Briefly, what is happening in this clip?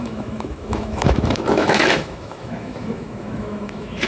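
A hexagonal plastic art-set case being handled and opened.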